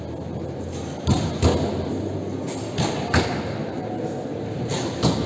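Bows being shot on a shooting line: about seven sharp thumps of bowstrings releasing and arrows striking the target bosses, mostly in pairs about a third of a second apart, over a low background murmur.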